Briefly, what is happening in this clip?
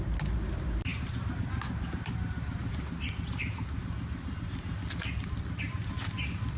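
Spoon clicking against a ceramic bowl and a bell pepper while filling is scooped and stuffed into hollowed green bell peppers, about a dozen sharp clicks spread irregularly.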